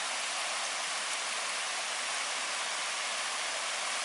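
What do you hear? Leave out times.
Shallow river riffling over a rocky bed: a steady rush and babble of flowing water.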